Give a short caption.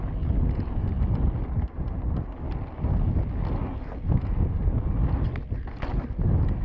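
Wind buffeting the microphone over the rumble of mountain bike tyres on a dirt trail, with frequent short rattles and clicks from the bike.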